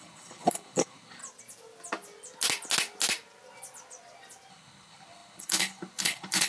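Pneumatic brad nailer firing into pine frame joints: three sharp shots in quick succession about two and a half seconds in, then three more near the end.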